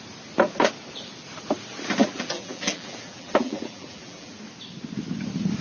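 Fishing gear being handled: a few sharp knocks and clicks, the two loudest close together about half a second in, then several lighter ticks.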